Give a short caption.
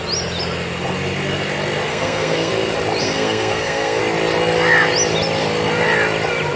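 Small birds chirping.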